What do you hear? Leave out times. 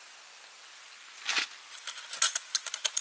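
A short spade and soil working a small metal bucket.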